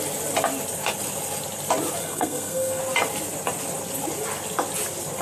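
A spatula stirring and scraping thick tomato-onion masala gravy around a metal kadhai, with a soft sizzle of the masala frying; a scrape comes about every half second. The masala is almost fully roasted (bhuna).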